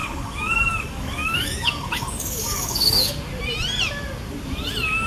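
Baby long-tailed macaque calling out to its mother with repeated high, arching coo calls, about one or two a second, some rising sharply in pitch. A brief high hiss sounds about halfway through.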